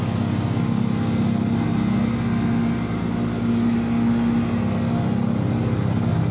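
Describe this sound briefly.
Federal Signal 508 electromechanical tornado siren running a quiet test: its rotor turns at low speed and gives a steady low growl instead of a full wail while the head rotates.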